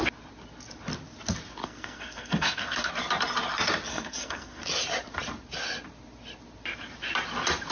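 A dog panting in short, irregular breaths, with a few sharp clicks a little before the end.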